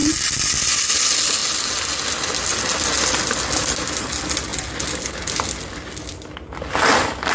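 Dried azuki red beans poured from a plastic packet into a plastic measuring cup: a dense patter of beans, with the packet crinkling, loudest at first and thinning out over several seconds. A brief louder rustle of the packet comes near the end.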